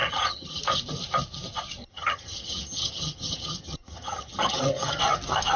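Stone roller scraping back and forth on a stone grinding slab (shil-nora) as ginger, cumin and dried chillies are ground into a wet spice paste: rough, irregular rubbing strokes with stone-on-stone knocks.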